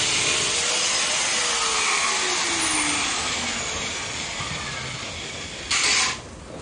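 Ozito abrasive cut-off saw grinding through a steel pipe, then switched off about a second in, its motor and blade falling in pitch and fading as they coast down. A short loud burst of noise sounds near the end.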